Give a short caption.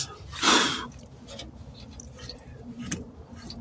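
A person blowing five short puffs of breath to clear dirt off the top of a fuel pump module, the first puff opening with a light knock. A few faint ticks follow.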